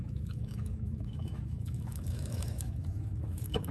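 Fingers pulling apart the charred, crisp crust of grilled pork belly: scattered small crackles and crunches, with a sharper crackle near the end, over a steady low rumble.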